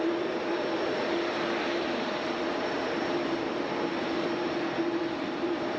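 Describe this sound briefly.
Jet airliner engines running steadily.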